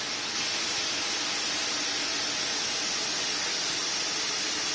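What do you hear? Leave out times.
Multiblade block cutter's large diamond-segment circular saw blade running through a granite block under water-cooling spray: a steady grinding hiss with motor noise.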